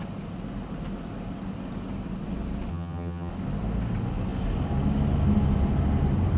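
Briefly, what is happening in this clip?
Engine and road noise of a Toyota RAV4 heard from inside the cabin.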